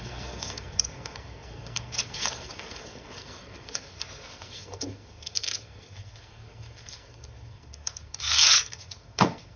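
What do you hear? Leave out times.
A patio umbrella's black plastic upper hub and aluminium ribs being handled and worked on with a tool.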